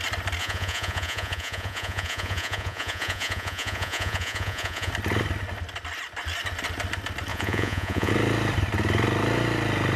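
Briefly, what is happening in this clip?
KTM 350 EXC-F single-cylinder four-stroke engine being started.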